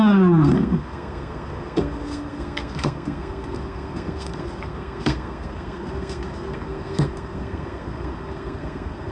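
A short wordless vocal sound from a woman, its pitch rising then falling, then a few sparse light taps and clicks of tarot cards being laid down and handled on a desk.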